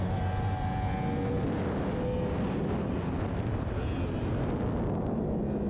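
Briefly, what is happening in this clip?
Racing superbike engine under hard riding through a lap. The revs drop and climb again several times as the bike brakes into corners and accelerates out, over heavy wind rush on the onboard microphone.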